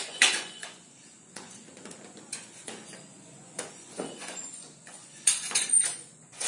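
A series of irregular knocks and clicks, some single and some in quick clusters near the end.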